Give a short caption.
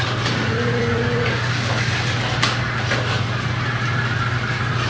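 iRobot Roomba Discovery driving itself across a tile floor toward its charging dock on a seek-dock command: a steady whir over a constant low hum.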